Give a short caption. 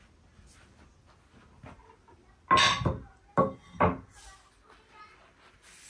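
Plates being set down on a cloth-covered table.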